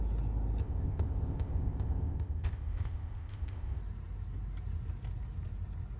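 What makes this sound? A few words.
car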